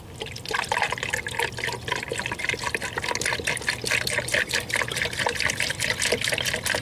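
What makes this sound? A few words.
pouring liquid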